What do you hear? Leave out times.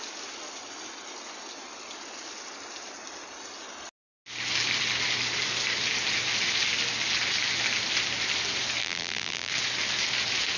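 Heavy rain falling steadily on roofs and paving, a continuous hiss.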